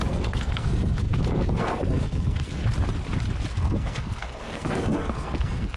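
Horses' hooves stepping on a muddy dirt trail, a loud, irregular run of low thuds.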